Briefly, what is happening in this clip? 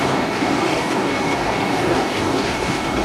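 Hot tub jets running, the water bubbling and churning steadily.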